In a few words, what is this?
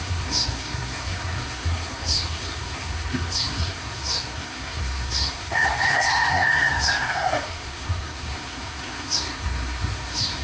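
rooster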